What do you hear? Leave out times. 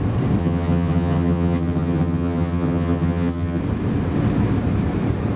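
Airbus A320 cabin noise in flight on the landing approach: the jet engines and rushing air make a steady low rumble.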